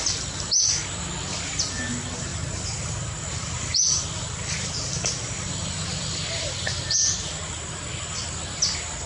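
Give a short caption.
Tree-canopy ambience.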